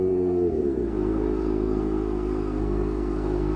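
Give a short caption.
Kawasaki Ninja H2's supercharged inline-four engine running under the rider at low speed in traffic.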